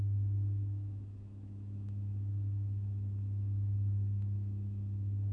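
A steady low hum with a few fainter, higher steady tones above it, dipping slightly in level about a second in.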